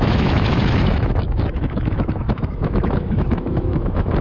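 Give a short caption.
Car engine revving up and down as it is driven hard through an autocross course, its pitch rising and falling with the turns, under heavy wind noise on an outside-mounted microphone.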